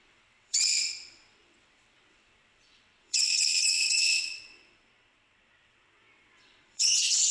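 Lutino peach-faced lovebirds giving loud, shrill, high-pitched calls: one about half a second in, a quick run of four or five in the middle, and one more near the end.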